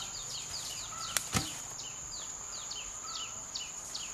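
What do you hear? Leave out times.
Steady high-pitched insect drone.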